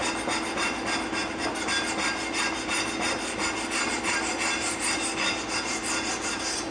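Rapid, repeated strokes of a box-cutter blade scraper rasping surface rust off a cast-iron hand plane base, metal edge scraping on rusty metal.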